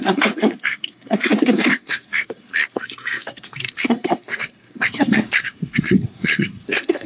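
Domestic ducks quacking in repeated short bursts of rapid calls.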